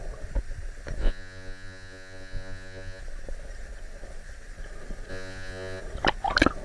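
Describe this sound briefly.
Underwater sound picked up by a submerged camera.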